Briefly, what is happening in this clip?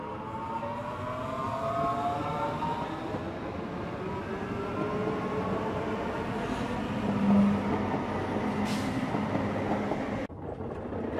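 Model electric train running on its track.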